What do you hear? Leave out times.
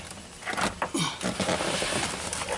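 Hands working a car seat belt and its retractor.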